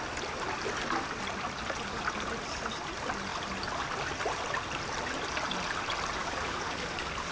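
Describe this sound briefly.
Steady babble and trickle of a small river's flowing water.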